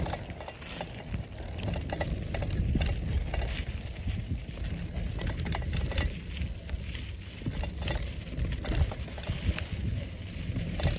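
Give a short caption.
Bicycle riding over a dry, leaf-covered dirt trail: tyres crunching and rattling over leaves and bumps under steady wind noise on the microphone.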